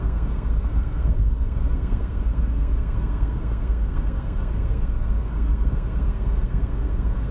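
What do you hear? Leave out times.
Steady tyre and engine noise of a car cruising on a highway, heard from inside the cabin, dominated by a deep low rumble.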